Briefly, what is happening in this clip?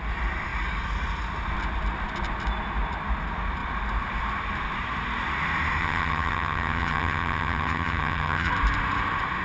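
Steady rushing wind and road noise from a camera mounted on a moving bicycle, with street traffic mixed in.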